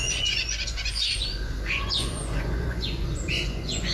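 Birds chirping intermittently: scattered short, high calls.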